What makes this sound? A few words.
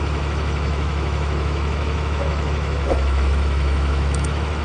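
excavator engine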